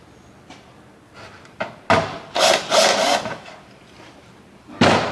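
Cordless drill driving screws through the mesh varroa screen into a polystyrene hive floor: a longer run of about a second and a half, two seconds in, and a second short burst near the end.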